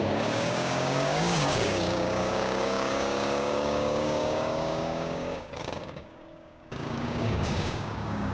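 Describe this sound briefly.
Mercedes-AMG C63S W205's twin-turbo 4.0-litre V8, running an Akrapovic titanium catback with IPE decat downpipes (no catalytic converters), accelerating hard past and away. The exhaust note climbs in pitch and drops back at each upshift, several times over, loud throughout, with a few abrupt cuts between passes.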